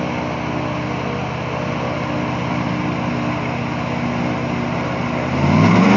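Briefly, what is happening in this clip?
Airboat engine and propeller idling.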